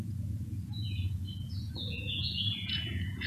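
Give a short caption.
Cat crunching dry kibble, with sharp irregular crunches throughout, over a steady low background rumble.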